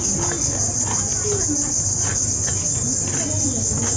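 Steady, high-pitched chorus of insects, pulsing rapidly without a break. Under it come a few soft knocks from a cleaver chopping hilsa fish, and faint distant voices.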